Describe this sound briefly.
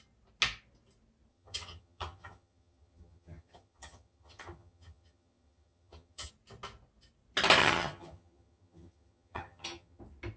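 Scattered clicks, taps and knocks of a Gamma X-2 tennis stringing machine's mounting arm being adjusted with a hand tool.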